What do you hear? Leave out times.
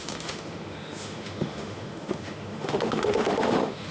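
Clear plastic shrink wrap crinkling as it is peeled off a cardboard phone box.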